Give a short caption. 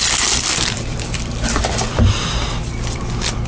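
A foil trading-card pack wrapper being torn open and crinkled by hand, in two spells of crackly rustling with sharp snaps.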